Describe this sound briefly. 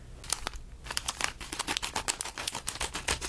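Plastic snack packaging crinkling and tearing, with dry hamster treats being handled and tipped into clear plastic containers: a dense run of sharp crackles and clicks.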